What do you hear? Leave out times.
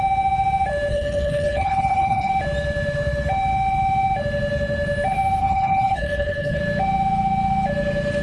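Railway level-crossing warning alarm from the horn loudspeaker on the crossing post.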